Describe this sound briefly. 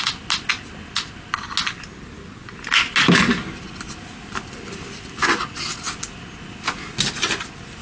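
Irregular light clicks, taps and knocks of 3D-printed plastic spacers and wooden rails being handled, glued with a hot glue gun and pressed together on a work mat.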